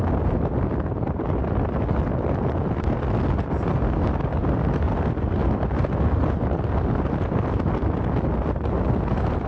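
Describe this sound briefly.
Steady wind buffeting the microphone over vehicle road noise.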